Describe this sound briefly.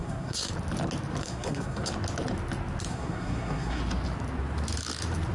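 Hand socket ratchet clicking in short, uneven runs as the nuts holding a Weber 34 ICT carburettor to its intake manifold are tightened by hand.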